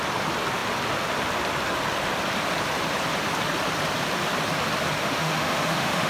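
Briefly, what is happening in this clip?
Shallow monsoon stream rushing over and between boulders in a rocky bed, a steady unbroken splashing.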